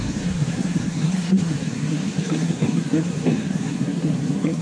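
Small petrol engine running with a steady low hum, with a few light clicks and one sharper knock a little under one and a half seconds in.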